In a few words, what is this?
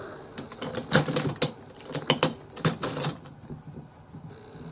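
makeup brush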